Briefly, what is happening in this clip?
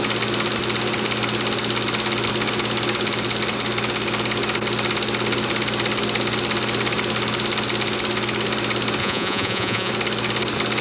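Film projector running steadily: an even mechanical whirr with a constant low hum, unchanging throughout.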